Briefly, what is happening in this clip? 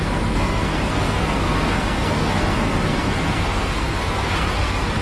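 Semi-truck diesel engine running steadily, a constant low hum heard from inside the cab.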